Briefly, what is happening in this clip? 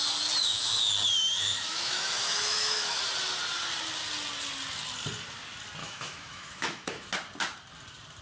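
Angle grinder grinding a wooden root stump, its motor whine dipping and recovering in pitch as the disc is pressed into the wood.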